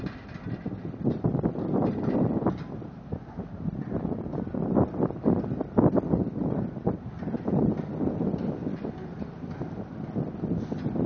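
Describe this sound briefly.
Wind buffeting the microphone of a phone carried on a moving bicycle.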